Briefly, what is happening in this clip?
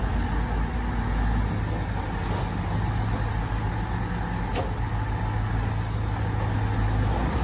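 Heavy construction machine's diesel engine running under varying load, its pitch rising and falling.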